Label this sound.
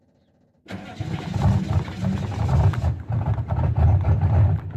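diesel engine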